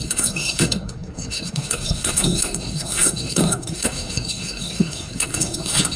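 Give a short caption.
Small wire whisk clinking and scraping against a stainless-steel saucepan as it stirs a thin sauce, in quick irregular taps.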